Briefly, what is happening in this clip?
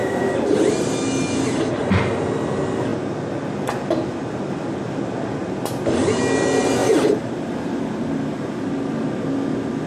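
Desktop soldering robot running a soldering cycle.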